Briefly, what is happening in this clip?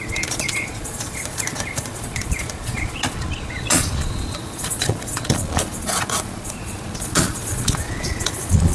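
Scattered light clicks and taps of a small flat-blade screwdriver and fingers working the plastic retaining clip off the locking rod behind a Toyota 4Runner's interior door handle.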